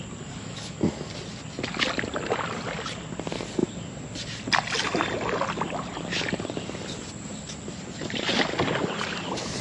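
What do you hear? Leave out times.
Kayak paddle splashing and dripping in shallow water, with irregular splashes and light knocks against the hull.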